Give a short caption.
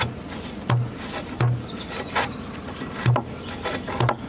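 Hand-held pole tamper driven repeatedly down into wet sand in a fence-post hole, packing it around the post.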